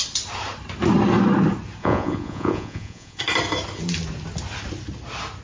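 Metal serving tongs clinking and scraping against ceramic plates while food is plated, and a plate set down on a wooden counter: several separate clatters, the loudest about half a second in, with a sharp click about one and a half seconds in.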